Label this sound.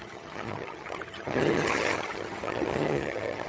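boat hull water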